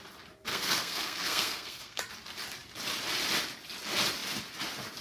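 Clear plastic bag crinkling and rustling in uneven bursts as a rifle is pulled out of it.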